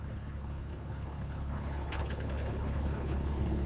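An engine running steadily with a low hum that grows slowly louder, with a few light clicks about two seconds in.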